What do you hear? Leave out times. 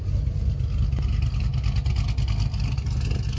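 Performance V8 cars pulling out and accelerating.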